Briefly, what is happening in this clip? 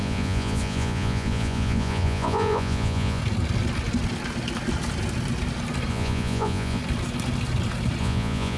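Chickens clucking now and then, faintly.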